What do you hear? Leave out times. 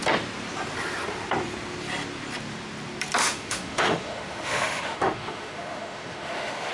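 Weathered wooden pallet slats knocking, clicking and clattering against the pallet frame as they are pried and worked loose by hand.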